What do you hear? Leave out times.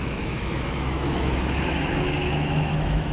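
Intercity coach bus passing close and pulling away, its engine running with a steady low drone and tyre and road noise.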